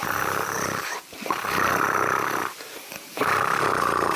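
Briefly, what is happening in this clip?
A person's breathy, snore-like vocal noises, in drawn-out stretches broken by short pauses.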